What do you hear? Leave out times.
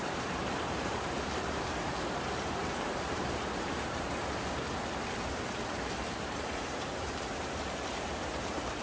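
Heavy rain falling steadily onto wet paving and courtyard plants, an even, unbroken hiss.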